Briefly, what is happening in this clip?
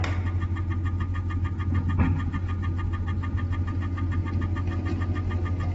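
Experimental electroacoustic improvisation: a steady low hum under a fast, evenly repeating pulse, broken by a few isolated knocks.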